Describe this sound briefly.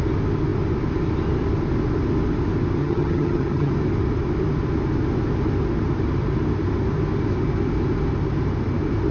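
Steady in-flight cabin noise of an Airbus A220, heard from a window seat beside its Pratt & Whitney PW1500G geared-turbofan engine: an even, deep rush of engine and airflow with a faint steady whine above it.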